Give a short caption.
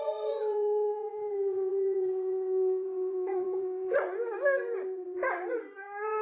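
Weimaraner howling in long, slowly falling notes, one after another.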